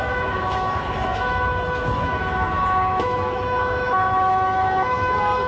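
Several police sirens sounding at once, each a two-tone siren that steps between a high and a low note about once a second, over traffic noise.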